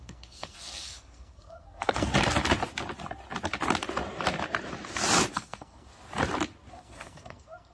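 Irregular rustling and crinkling noises in several bursts, the loudest from about one and a half to two and a half seconds in, with faint bird calls behind them.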